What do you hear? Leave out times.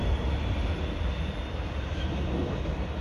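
Alstom X'Trapolis 100 electric suburban train pulling away, its wheel and motor rumble slowly fading as it recedes.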